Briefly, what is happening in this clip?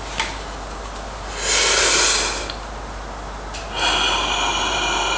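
A person doing a relaxed vital capacity manoeuvre on a turbine spirometer.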